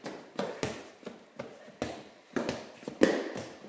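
A run of irregular knocks and thuds, about ten in four seconds, each ringing briefly in the garage; the loudest comes about three seconds in.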